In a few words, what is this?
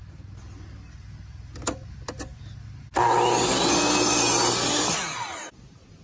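nail gun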